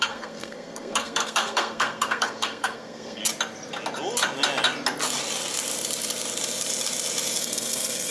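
A run of sharp metallic taps and clicks, then from about five seconds in the steady crackling hiss of an electric arc weld, powered by an engine-driven welder generator.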